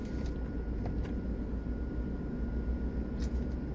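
Steady low rumble of a car cabin with its windows open, with a faint thin steady tone above it. A few faint clicks come through, about a second in and again after three seconds.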